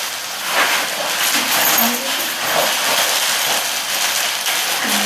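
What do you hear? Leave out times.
Plastic packaging crinkling and rustling as it is handled, an irregular crackly rustle with a few sharper crackles. Brief faint voices murmur a couple of times.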